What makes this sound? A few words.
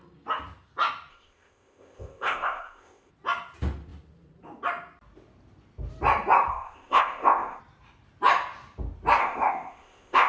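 dog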